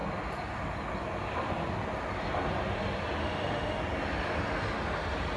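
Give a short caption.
Oslo Metro MX3000 electric train pulling into the station and braking to a stop, its wheels rumbling on the rails and growing louder as it nears.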